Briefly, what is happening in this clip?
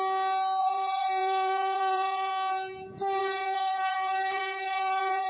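Vande Bharat Express train's horn sounding two long, steady blasts.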